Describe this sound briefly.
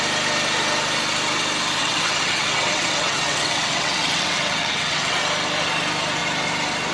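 Honda riding lawn mower's small engine running steadily as the mower drives along.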